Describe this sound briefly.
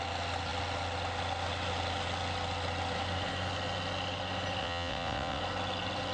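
Schlüter tractor's diesel engine working steadily under load while pulling a Kelly Diamond disc-chain harrow through cultivated soil.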